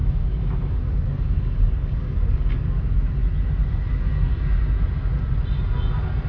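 Steady low rumble of distant city traffic, with a few faint high tones a little after five and a half seconds in.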